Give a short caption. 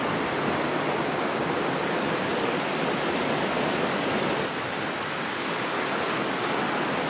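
River water rushing over rocks in a small rapid.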